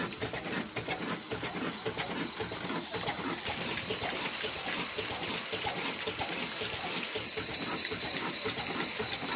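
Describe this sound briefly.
Old stationary diesel 'black engine' running steadily with a fast, even clattering from its fuel pump and valve gear.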